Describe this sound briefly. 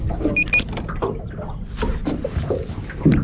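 Small waves lapping and slapping irregularly against the side of a small fishing boat.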